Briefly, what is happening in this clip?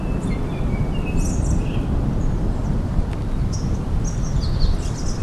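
Small birds chirping in short scattered notes, with a rapid trill late on, over a steady low outdoor rumble.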